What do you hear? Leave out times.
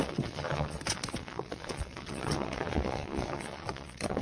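Chalk being crushed and crumbled.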